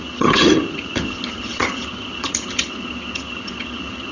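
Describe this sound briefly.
Kitchen knife chopping garlic cloves on a wooden cutting board.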